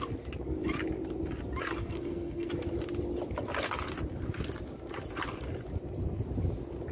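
Fishing net gear clinking and rattling irregularly as it is handled on a small boat, over a low rumble. A steady hum stops about three seconds in.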